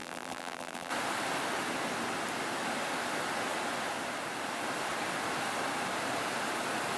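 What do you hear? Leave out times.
Heavy rain falling on roofs, a dense, even hiss of rainfall that holds steady throughout.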